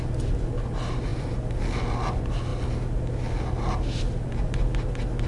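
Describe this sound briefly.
Ink pen scratching on paper in many quick, short strokes as rapid lines are drawn, over a steady low hum.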